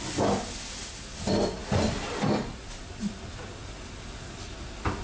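Rummaging in a refrigerator: a few short knocks and rustles in the first two and a half seconds as a bunch of carrots is taken out, then one sharp knock near the end as the fridge door shuts.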